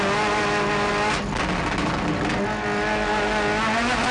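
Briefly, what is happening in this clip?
Mitsubishi Lancer race car's engine at hard throttle, heard from inside the cabin.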